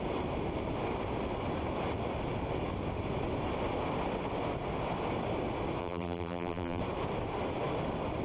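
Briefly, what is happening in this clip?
Car driving at speed on a race track: a steady, loud rush of wind and road noise.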